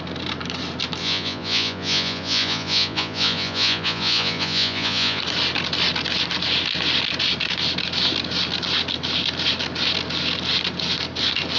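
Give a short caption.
Scissors cutting through pattern paper.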